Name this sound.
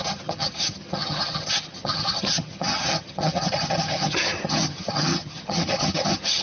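pencil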